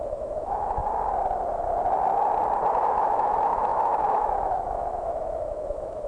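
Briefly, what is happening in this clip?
A low-flying biplane's propeller engine passes overhead.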